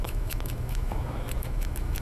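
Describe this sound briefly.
Hairdressing scissors snipping close to the microphone.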